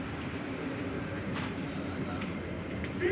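Electric metro train running, heard from inside the passenger car: a steady rumble with a low steady hum.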